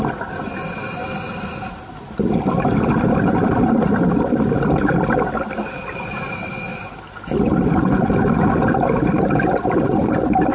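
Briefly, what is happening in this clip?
Scuba diver breathing through a regulator underwater.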